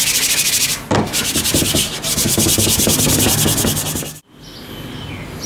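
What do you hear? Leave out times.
Sandpaper rubbed fast up and down a wooden axe handle.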